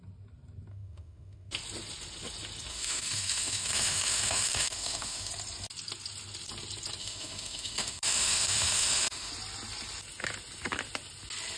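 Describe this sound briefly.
Kitchen cooking sounds over several quick cuts: hissing like food sizzling in a hot pan, and stirring and handling noises.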